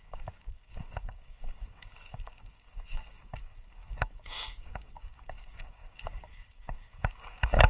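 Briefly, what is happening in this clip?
Irregular crunches, knocks and rattles of someone moving along a rocky dirt trail, over a low rumble of wind buffeting a body-worn microphone.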